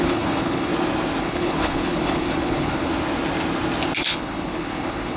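Two sharp metallic clicks in quick succession about four seconds in, the hammer of a Ruger New Model Single Six single-action revolver being cocked, over a steady low hum in a small room.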